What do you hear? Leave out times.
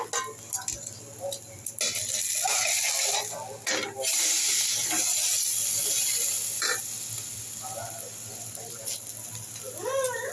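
Slice of French toast frying in a steel wok: a few metal utensil clinks against the pan.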